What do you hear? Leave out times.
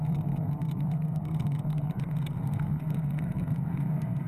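Loud, steady motor-vehicle noise: an engine running with a constant low hum amid traffic, heard close up.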